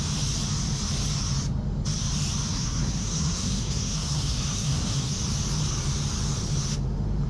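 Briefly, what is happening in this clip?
Iwata W300 gravity-feed spot-repair spray gun hissing as it sprays clear coat in passes.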